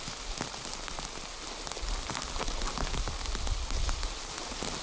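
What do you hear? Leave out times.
Rain pattering on a surface: many separate drop ticks over a steady hiss.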